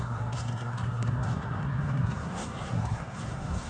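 Steady low hum with a fan-like hiss from an outdoor air-conditioning condenser unit, with faint clicks and scrapes of loose bricks being shifted by hand.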